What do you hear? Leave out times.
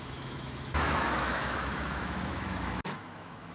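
Road traffic: a steady engine hum.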